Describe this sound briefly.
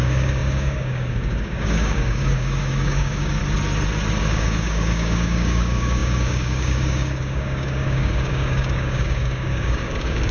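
Diesel engine of an Eicher-built Massey Ferguson 1102 tractor running under way, heard from inside the cab as the tractor drives along. The engine note is steady, with a few small shifts in pitch and level.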